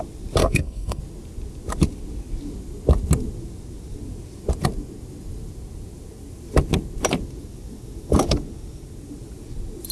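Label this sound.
gear handling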